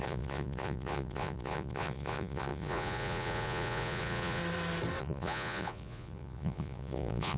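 Cordless drill with a very small bit drilling a pilot hole through sheet metal. Rapid ticks come about four a second at first, then the drill runs steadily for about two seconds with a whine that rises slightly in pitch. A second short run follows just after the middle.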